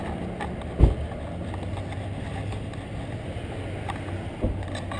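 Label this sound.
traffic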